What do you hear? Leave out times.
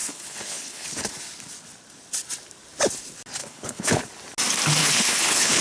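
A fallen branch being cut by hand for firewood.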